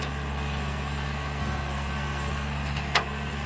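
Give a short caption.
Tracked excavator's diesel engine running steadily while it loads broken rock into a dump truck.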